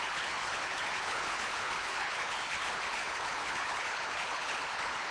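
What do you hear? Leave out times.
Large audience in a hall applauding, a dense, steady clapping that holds at full strength throughout.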